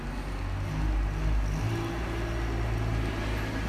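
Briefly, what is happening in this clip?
A steady low mechanical rumble and hum.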